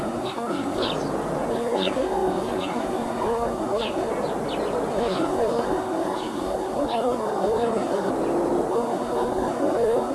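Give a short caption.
Small birds chirping in many short, irregular calls over a steady rushing background noise.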